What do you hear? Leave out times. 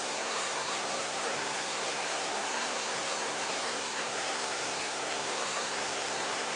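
Sable Falls, a tiered waterfall pouring over rock ledges, making a steady rushing roar of falling water.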